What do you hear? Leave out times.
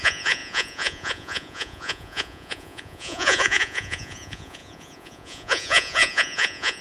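Dubbed-in laugh track: bouts of high-pitched laughter, each a rapid string of ha-ha pulses, with short pauses between them.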